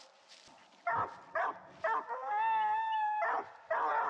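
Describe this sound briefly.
Coonhounds barking treed at the base of a tree.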